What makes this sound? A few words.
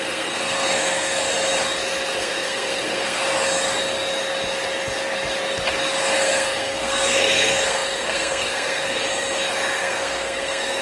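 vacuum cleaner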